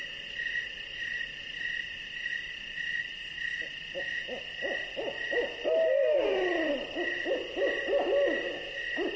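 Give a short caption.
An owl calling.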